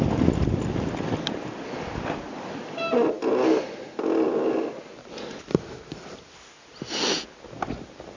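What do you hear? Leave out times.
Fat-tire ebike riding through snow: a continuous, uneven crunch and rumble of the wide tires in the snow and the bike's movement.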